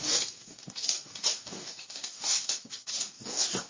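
Two pets play-fighting on a bed: a run of short, hissy bursts of breath and scuffling, about two a second.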